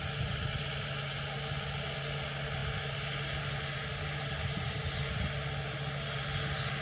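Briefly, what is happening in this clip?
Kubota Sunshine-series diesel tractor engine running steadily under load, its rear rotary implement turning the soil.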